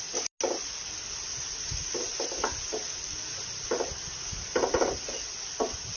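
Wooden spatula stirring shrimp in a frying pan: short scraping strokes in irregular bunches over a faint, steady sizzle.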